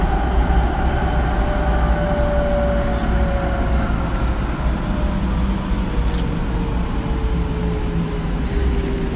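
Sound Transit Link light rail train running, heard from inside the passenger car: a steady low rumble, with a faint whine that slowly falls in pitch.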